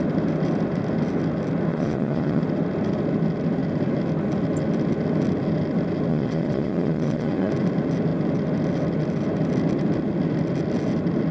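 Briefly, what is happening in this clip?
Cabin noise of a Boeing 737-700 climbing out just after takeoff: its CFM56-7B turbofan engines running steadily at climb thrust, with airflow along the fuselage, heard from a seat over the wing as an even, low rushing noise.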